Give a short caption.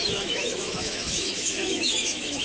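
Many caged domestic pigeons cooing at once in a steady, overlapping chorus, with short higher chirping calls over it.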